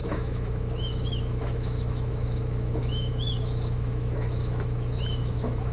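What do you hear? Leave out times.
Steady late-summer cricket chorus, a continuous pulsing trill, with scattered short high chirps over a steady low hum.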